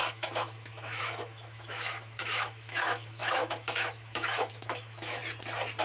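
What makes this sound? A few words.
stirring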